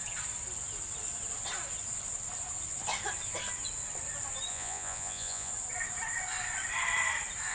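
A rooster crowing faintly, with the crow about six to seven and a half seconds in, over a steady high-pitched hum. There are a couple of light clicks earlier.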